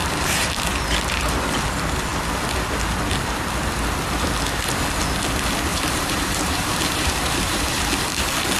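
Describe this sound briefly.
Fowler steam roller creeping forward: a steady hiss.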